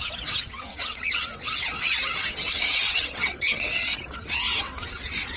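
A crowd of budgerigars chattering, many short high chirps and warbles overlapping without a break.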